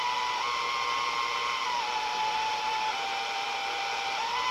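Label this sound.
radio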